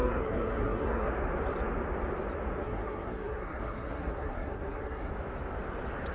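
Airbus A380's four Rolls-Royce Trent 900 jet engines during the landing rollout: a steady jet rush that slowly fades as the aircraft moves away down the runway.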